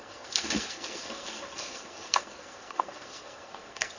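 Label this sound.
leaves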